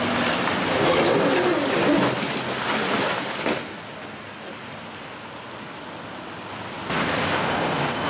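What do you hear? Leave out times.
Traffic passing on a wet street: tyres hissing on the rain-soaked road, with a steady engine hum underneath.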